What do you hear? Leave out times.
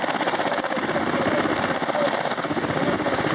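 Helicopter hovering low: steady, loud engine and rotor noise that doesn't let up.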